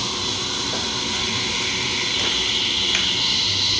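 Idle Peavey guitar amplifier hissing and humming steadily, with a few faint clicks.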